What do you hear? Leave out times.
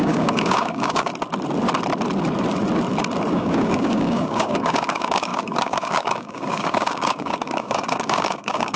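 Wind buffeting a bike-mounted action camera's microphone as a mountain bike rides along a dirt trail, with the tyres rolling and rattling over the rough ground in an uneven, loud rush.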